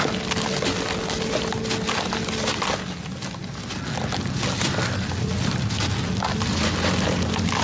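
Dry, crusty earth crushed and crumbling under a hand: irregular sharp crunches and crackles, a few louder snaps among them, over a low steady hum.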